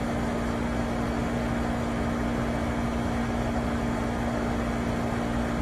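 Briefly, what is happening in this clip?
Swimming pool pump motor running with a steady, unchanging hum over a soft rushing noise.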